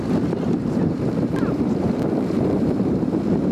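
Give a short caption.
Wind buffeting the microphone over the steady rumble of an open vehicle driving along a rough road.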